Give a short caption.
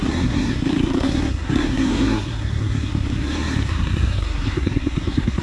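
KTM 250 SXF four-stroke single-cylinder dirt bike engine running under load while the bike is ridden off-road. Its pitch rises and falls again and again as the throttle is opened and closed.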